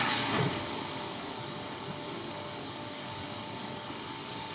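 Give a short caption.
Steady hum of a manual glass cutting table's air blower or vacuum pump, which holds the glass sheet on the table.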